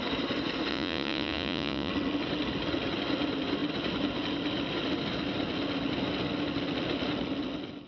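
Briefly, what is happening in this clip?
Steady wind rush and road noise on a bike-mounted action camera's microphone during a road-bike descent at about 30 mph.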